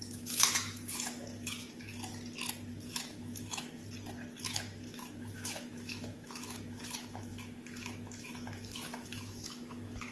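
An Australian shepherd chewing a raw carrot: a run of soft crunches and wet clicks, the sharpest about half a second in.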